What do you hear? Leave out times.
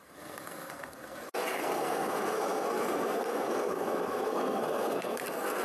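Skateboard wheels rolling over rough asphalt, with sharp clacks of the board hitting the ground at intervals as tricks are popped and landed.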